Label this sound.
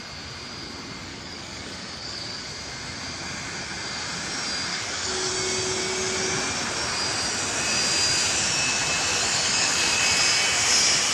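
jet airliner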